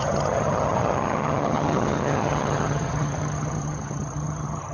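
A vehicle passing on the road: tyre and engine noise swells to a peak about one and a half seconds in, then fades away.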